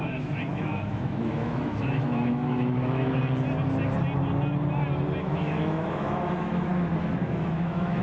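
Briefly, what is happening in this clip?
Several Hot Rod racing cars' engines running hard together, their pitches rising and falling as the cars accelerate and lift off around the oval.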